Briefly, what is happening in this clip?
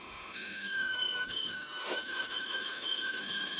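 Dremel rotary tool with a fine cutting tip running at high speed, grinding into plastic as it cleans out the corners of cut-out grille openings.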